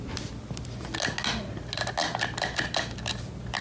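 A quick irregular run of light clicks and rattles, about a dozen, starting a second in, from a toy SUV being handled.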